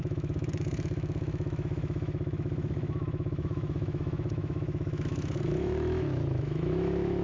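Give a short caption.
A motor vehicle's engine running steadily under way.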